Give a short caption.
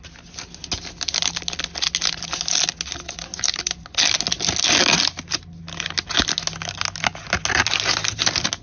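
Foil MetaZoo Seance booster pack crinkling in the hands and being torn open.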